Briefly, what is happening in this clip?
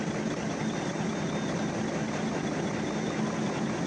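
Automatic wet-wipe folding and packing machine running steadily: a loud, even mechanical din with a constant low hum and a faint high whine.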